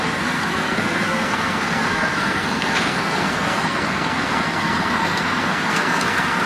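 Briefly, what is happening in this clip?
Engines of vintage lorries and buses running, a steady mechanical din with people's voices mixed in.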